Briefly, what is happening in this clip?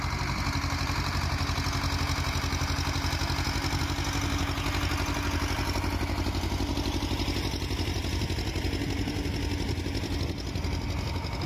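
Tractor diesel engines pulling ploughs under steady load.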